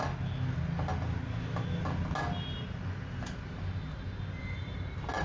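A few short clicks and taps from a hand working a bread slice in milk in a stainless steel bowl, the two sharpest about two and a half seconds in and near the end, over a steady low hum.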